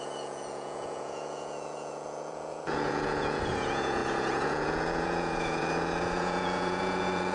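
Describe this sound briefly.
1/14-scale Stahl/Liebherr 742 RC hydraulic bulldozer running, with its battery-powered drive and hydraulic pump making a steady mechanical drone of several pitches.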